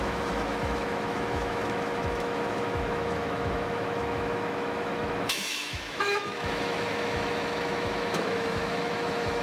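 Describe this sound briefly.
Diesel engines of a concrete mixer truck and a concrete pump running steadily and loud while the mixer drum turns and discharges concrete down its chute into the pump hopper.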